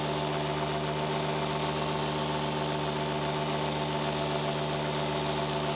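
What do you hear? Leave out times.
An engine running at a constant speed: a steady hum that holds the same pitch and loudness throughout.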